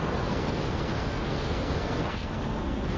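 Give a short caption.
Kawasaki 400 naked bike riding at speed: a steady engine drone and road noise under heavy wind rushing over the microphone.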